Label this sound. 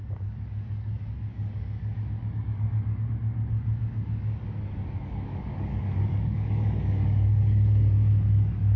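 diesel engine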